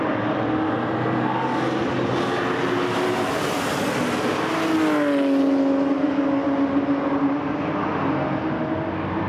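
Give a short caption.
Sports cars lapping a race circuit at high revs.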